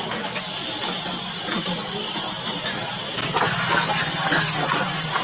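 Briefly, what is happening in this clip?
Steady high-pitched buzz of insects in the background.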